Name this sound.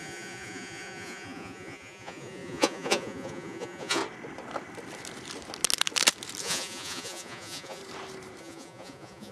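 gas torch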